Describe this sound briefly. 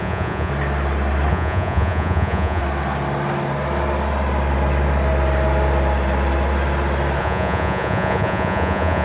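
Bobcat skid-steer loader's engine running steadily, its level shifting a little as the machine works the excavation.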